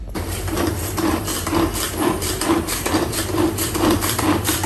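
Hand-pull vegetable chopper worked by its pull cord about twice a second, each pull spinning the blades with a short whir as they chop onion.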